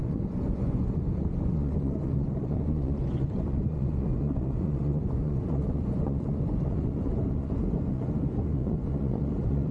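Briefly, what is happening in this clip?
Steady low rumble of a moving vehicle: engine drone and road noise, with some wind on the microphone.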